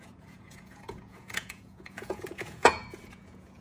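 Scattered clicks and knocks as the fuel filter assembly is worked back down into a tight engine bay, with the loudest knock a little under three seconds in, followed by a brief ring. The part is not going in easily.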